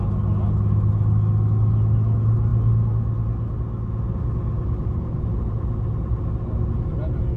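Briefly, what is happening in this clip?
Interior sound of a Bristol RELH coach's rear-mounted diesel engine under way, a steady low running note that swells louder in several stretches as it pulls.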